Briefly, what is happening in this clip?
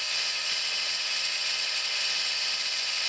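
High-voltage electric arcs buzzing steadily with a high hiss as they discharge through magnesium shavings between two electrodes.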